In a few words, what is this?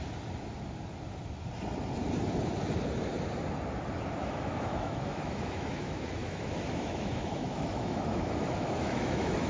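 ocean waves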